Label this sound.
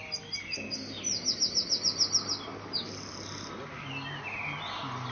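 bird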